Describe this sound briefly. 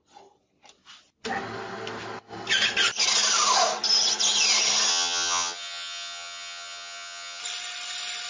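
Metal lathe running in a string of short, abruptly cut clips: steady motor tones and cutting noise as a brass rod is turned, ending with a twist drill boring into the spinning rod.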